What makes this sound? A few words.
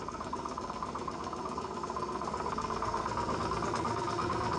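diesel engine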